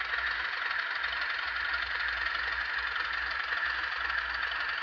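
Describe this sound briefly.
N gauge model diesel locomotive running slowly along the track, its small electric motor and wheels giving a faint, steady whirr over a low hum.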